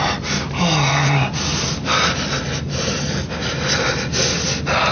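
A young man breathing heavily in short, ragged gasps, about two a second, with a brief low groan about a second in. It is an exaggerated, acted show of feverish distress.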